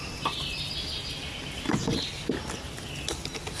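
A few sharp plastic clicks, about two, two and a half and three seconds in, as the quick-release top of a GoPro-style action-camera mount is unclipped from its base. Under them is a quiet outdoor background with faint birdsong.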